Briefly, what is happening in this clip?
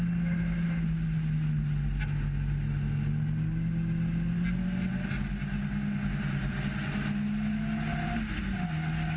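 Sports racing car's engine heard from the cockpit at race pace.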